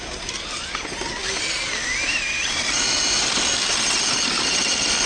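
Radio-controlled scale crawler's brushless electric motor whining, its pitch wavering up and down with the throttle. From about two and a half seconds in it grows louder, with the tires spinning and scrabbling in loose dirt.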